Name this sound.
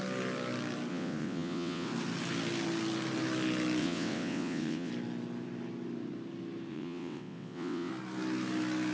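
UTV engine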